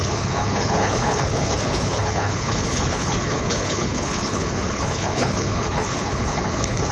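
Train running on the rails: a steady, loud noise with a low hum underneath.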